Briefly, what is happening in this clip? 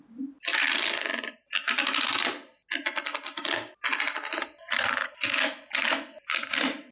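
Small neodymium magnetic balls clicking and rattling against each other in quick repeated bursts, as layers of them are pried apart with a plastic card and snapped back together.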